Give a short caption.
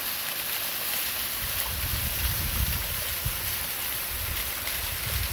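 Waterfall splashing: a steady hiss of falling water.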